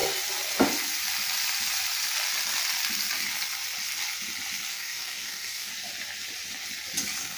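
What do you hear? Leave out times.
Mustard oil sizzling in an iron kadai around freshly fried cauliflower florets, with a few sharp metal clinks and scrapes as the florets are lifted out with a spatula.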